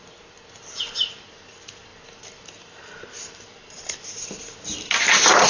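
Cardstock and paper being handled: faint soft rustles, then a louder rustle of paper near the end as the folded card pocket is lifted off the sheet.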